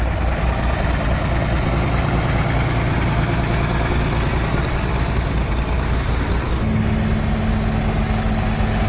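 Engines of John Deere farm tractors running steadily at low speed as they drive past in a line. About two-thirds of the way through, a second engine's steady hum comes in as the next tractor passes.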